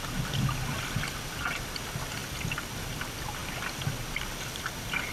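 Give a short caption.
Kayak being paddled on calm water: paddle blades dipping with small splashes and drips, over soft, irregular low thumps.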